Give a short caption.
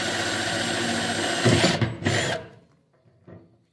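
Cordless drill running steadily as a small bit pre-drills a pilot hole through the steel side of a Yoder YS640 pellet grill.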